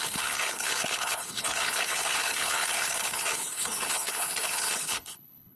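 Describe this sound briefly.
A few light spritzes of a spray bottle.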